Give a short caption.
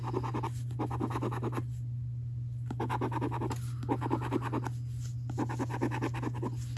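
A coin scratching the coating off a scratchcard's panels, in several spells of quick strokes with short pauses between.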